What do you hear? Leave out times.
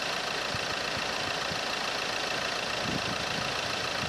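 A 2012 Ford Transit's 2.2-litre four-cylinder turbo-diesel engine idling steadily, heard close up in the open engine bay.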